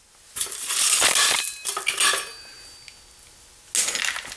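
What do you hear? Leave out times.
Metal trailer hitch balls dropped into a plastic bucket of gravel, clanking against each other and the gravel.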